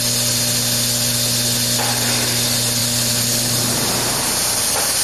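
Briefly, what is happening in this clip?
Manual needle bearing insert machine running: a steady electrical hum under a constant hiss, with scattered light mechanical clicks.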